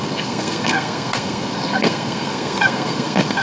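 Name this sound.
waterbird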